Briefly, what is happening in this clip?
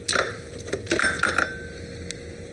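Scattered metal clicks, clinks and light scrapes of pliers gripping and turning out a timing-belt tensioner and its stud.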